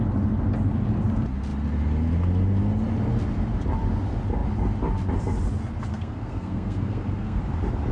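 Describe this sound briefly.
Turbocharged N55 inline-six of a BMW 335i with a catless downpipe and stock muffler, heard from inside the cabin while driving.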